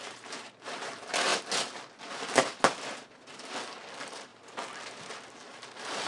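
Clear plastic packaging bag crinkling and rustling as it is handled and opened, with two sharp snaps about two and a half seconds in.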